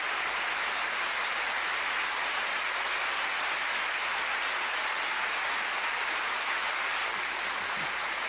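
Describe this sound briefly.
Large audience clapping in sustained applause, a dense steady patter of many hands.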